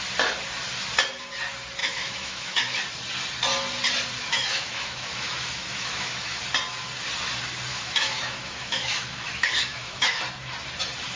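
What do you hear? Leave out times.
Meat frying in a pan, sizzling, with a utensil stirring and clicking against the pan.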